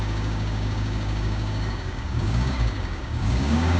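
Reliant Robin's small four-cylinder engine running just after a successful start, idling steadily, then revved briefly with a rise in pitch near the end.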